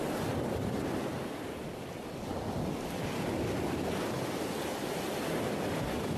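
Sea waves breaking and washing, the sound swelling and easing about every three to four seconds.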